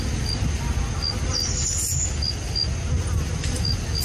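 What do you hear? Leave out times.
Forest insects.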